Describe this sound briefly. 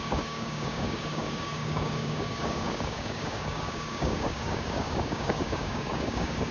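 Motorboat engine running steadily at cruising speed, with wind buffeting the microphone and the wake rushing behind the boat.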